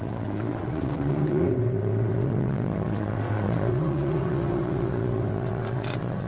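Audi Q7 3.0 TDI V6 diesel heard from inside the cabin while accelerating: the engine note climbs, drops briefly about three and a half seconds in, then climbs again.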